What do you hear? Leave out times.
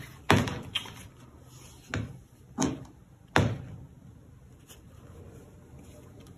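Nylon jacket shell rustling and crinkling as it is handled and unfolded.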